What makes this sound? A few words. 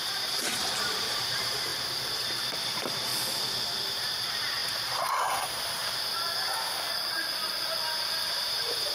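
insects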